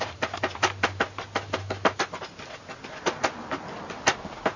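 Chef's knife chopping fresh cilantro on a cutting board: a faint run of quick, light taps, about three a second, irregular.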